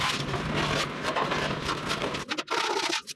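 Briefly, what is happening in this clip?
Repeated rubbing strokes on a vintage Vespa's bare steel side panel over a low steady hum.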